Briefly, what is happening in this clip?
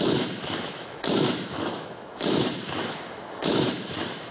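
Rifle shots.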